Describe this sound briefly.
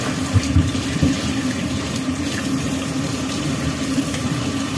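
Kitchen tap running steadily into a stainless steel sink while fish are rinsed and cleaned by hand.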